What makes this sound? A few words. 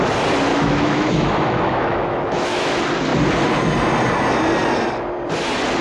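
machine gun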